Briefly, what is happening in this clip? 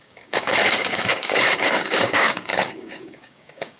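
Plastic film and paper of a diamond-painting canvas crinkling and rustling as fingers handle and pick at its edge, in irregular bursts with a few pauses.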